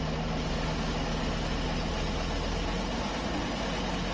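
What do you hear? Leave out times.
Ford 6.8-litre V10 engine running at warm idle under a light load.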